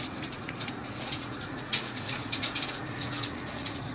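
Racing pigeons shifting about in a wire-mesh transport cage: scattered light clicks and scratches, over a faint steady hum.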